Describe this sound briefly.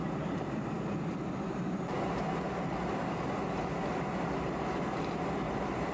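Steady cabin noise of a Boeing 747-400 in cruise: the even, deep rush of engines and airflow heard from a window seat.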